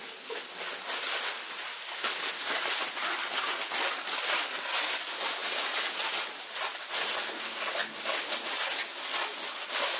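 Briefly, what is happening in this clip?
Wrapping paper crinkling and tearing in a dense, continuous crackle as small dogs rip open wrapped presents.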